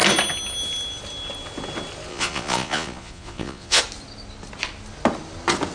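Desk telephone receiver put down onto its cradle with a sharp clack, followed by a ringing tone that lasts about two seconds. Then a few scattered knocks and footsteps on a hard floor.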